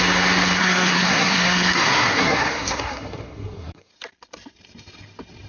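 Electric kitchen mixer grinder running with a steady hum, then switched off about one and a half seconds in and winding down to a stop. A few light clicks follow.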